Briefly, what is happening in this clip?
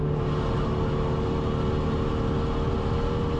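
Renault Mégane R.S. 265's turbocharged 2.0-litre four-cylinder, tuned to about 340 hp, heard from inside the cabin while driving hard at speed.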